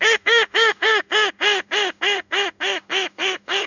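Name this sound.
goose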